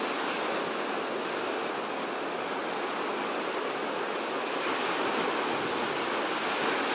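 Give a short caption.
Ocean surf washing on a rocky lava shore.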